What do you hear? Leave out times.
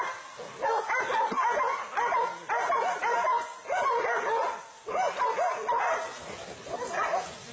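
Hunting dogs barking one call after another, almost without a break, as they bay a wild boar they have cornered.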